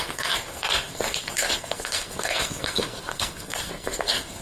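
Hand-twisted pepper mill grinding black peppercorns: a quiet, steady run of small crunching clicks, about three a second.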